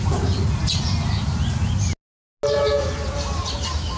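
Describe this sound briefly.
Several birds chirping and calling in short notes and trills.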